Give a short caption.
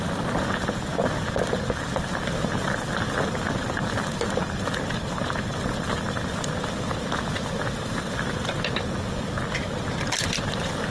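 Ramen broth boiling in a small pot: a steady bubbling hiss, broken by a few sharp clicks and knocks, the loudest late on.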